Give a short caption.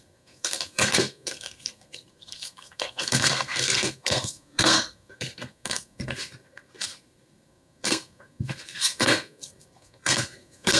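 Trading cards and cellophane-wrapped card packs being handled.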